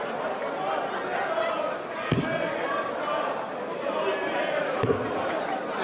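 Two steel-tip darts striking a Winmau bristle dartboard, each a single sharp thud, about two and a half seconds apart, over the steady murmur of an arena crowd.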